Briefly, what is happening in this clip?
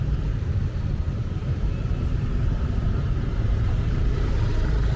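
Motorcycle riding through city traffic.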